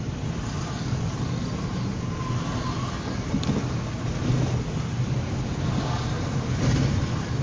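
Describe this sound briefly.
Road traffic heard from inside a moving car: a steady low engine hum and tyre noise.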